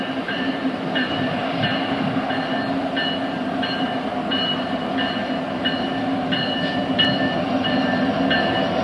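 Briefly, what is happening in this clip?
Long freight train passing.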